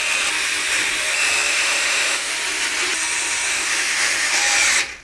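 Steady hiss, cutting off abruptly about four and a half seconds in.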